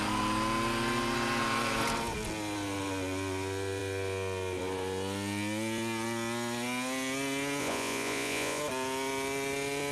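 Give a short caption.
Onboard sound of a MotoGP Honda's V4 and a Formula 1 car's V6 turbo engine at racing revs, heard together.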